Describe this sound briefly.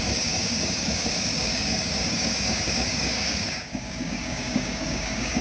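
S.A.M. grain auger with its electric motor running, a steady whine over the rumble and rattle of grain being carried up the tube and pouring into the hopper.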